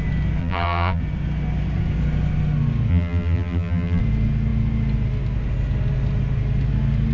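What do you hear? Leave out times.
Steady drone of a diesel engine heard from inside the cab of a harvest machine.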